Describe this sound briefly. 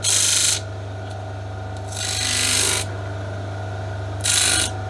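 Record Power DS300 disc sander running with a steady hum, with about a dozen short bursts of sanding noise as a resin-stabilised spalted beech pen blank is pressed against the spinning disc to grind off excess resin crystals.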